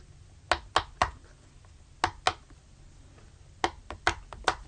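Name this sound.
pop-it toy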